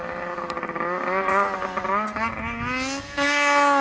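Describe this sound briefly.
Snowmobile engine revving as the sled comes down a snow slope.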